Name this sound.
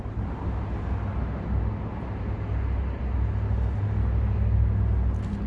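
traffic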